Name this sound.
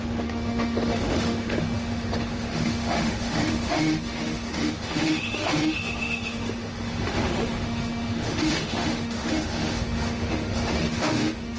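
sewing machine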